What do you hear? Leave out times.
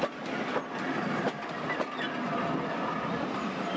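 LNER A4 three-cylinder streamlined steam locomotive 4464 Bittern running past with its train.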